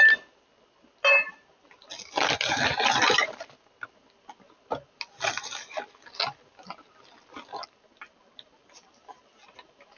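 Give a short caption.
Unboxing handling sounds: small ceramic spoons clinking together, with scattered clicks and the rustle of bubble wrap and a plastic bag.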